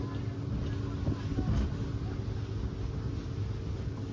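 Motorboat engine running at a steady speed, a constant low hum, with water rushing and splashing along the hull of the small boat under way and a few sharp knocks about one and a half seconds in.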